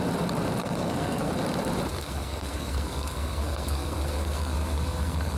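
Distant freight train noise, a steady rushing rumble. About two seconds in it switches abruptly to a deeper, steady diesel locomotive rumble from an approaching train.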